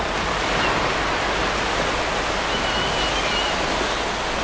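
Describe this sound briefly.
Gentle ocean waves breaking and washing up a sandy beach.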